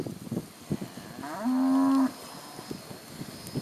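A cow moos once about halfway through, a single steady call lasting under a second. Faint scattered ticks and rustles come before and after it.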